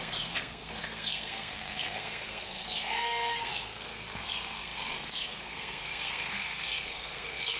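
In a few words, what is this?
sheep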